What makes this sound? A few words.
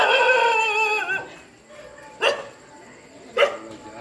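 dog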